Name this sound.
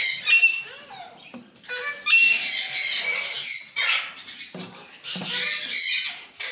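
parakeet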